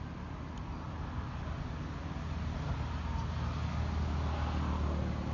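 Low, steady rumble of a motor vehicle engine that grows louder about halfway through, like a vehicle drawing nearer.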